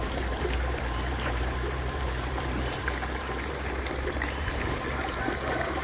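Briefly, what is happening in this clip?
Shallow muddy water trickling and sloshing as a hand net is swept and scooped through a draining fish pond.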